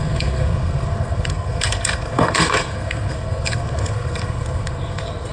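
Plastic and metal parts of a copier fuser unit clicking and rattling as they are handled by hand, with a quick cluster of loud clicks about two seconds in, over a low steady hum.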